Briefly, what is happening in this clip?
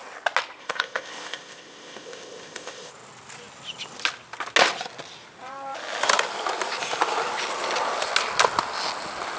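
Skateboard wheels rolling on concrete, with repeated sharp clacks and impacts as the board pops and lands.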